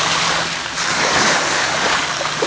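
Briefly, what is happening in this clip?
Small waves breaking and washing up a sandy beach.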